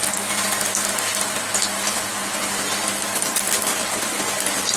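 A vegetable samosa deep-frying in hot oil in a cast-iron kadai: a steady sizzle with scattered small crackles and pops.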